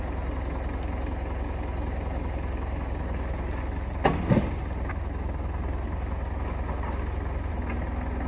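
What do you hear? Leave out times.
Massey Ferguson MF 30/34 industrial tractor engine running.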